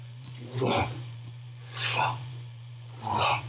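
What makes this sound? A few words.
breathing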